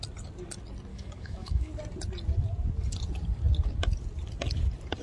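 Someone chewing grilled anchovies close to the microphone, with scattered sharp clicks, the sharpest about four seconds in.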